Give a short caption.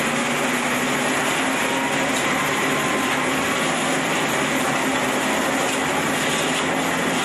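A concrete block making plant running: the electric-motor-driven mixer and the QT4-26 automatic block machine. Together they make a loud, steady mechanical din with a constant hum under it.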